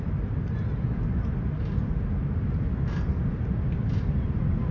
boat dock and passing train, Vienna
squeaking gate on a boat dock and a passing train behind
Vienna, Austria